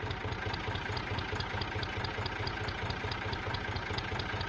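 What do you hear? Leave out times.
A motor running steadily.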